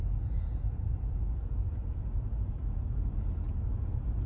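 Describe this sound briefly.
Low, steady rumble of a vehicle driving, heard from inside the cab.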